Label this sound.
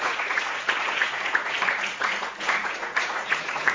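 audience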